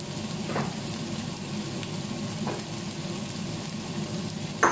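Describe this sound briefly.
Bitter melon and egg sizzling steadily in a frying pan, with a few sharp pops and crackles.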